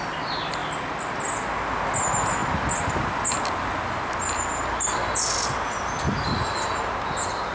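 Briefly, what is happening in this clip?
Small garden songbirds chirping and calling: many short, high notes scattered irregularly, a few sharper and louder ones standing out, over a faint steady background hum.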